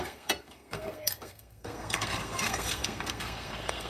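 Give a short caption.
Aluminium pot lid and metal slotted spoon clinking against an aluminium cooking pot, with a steady hiss of boiling water between the clinks.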